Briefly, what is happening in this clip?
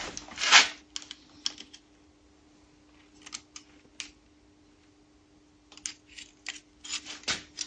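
Scattered small clicks and taps of metal parts being handled as a ringed piston is worked by hand into an engine block's cylinder bore, a few of them louder knocks, over a steady low hum.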